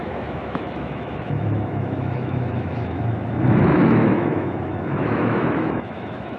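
A motor vehicle passing close by on a city street. Its engine hum comes in about one and a half seconds in and grows to its loudest around four seconds in. A second, smaller swell follows, and the sound cuts off suddenly near the end.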